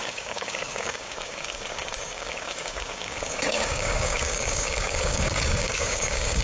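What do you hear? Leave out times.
Soup simmering in an aluminium pot on a portable gas stove.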